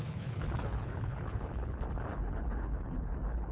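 Massive explosion: a loud, continuous deep rumble with scattered crackles over it.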